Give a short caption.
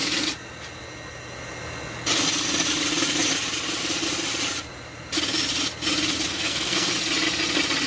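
Gouge cutting a spinning root-burl vase blank on a Rikon wood lathe.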